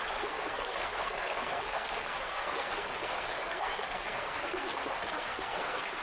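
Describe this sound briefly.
Steady flowing stream water, an even rush with faint trickling.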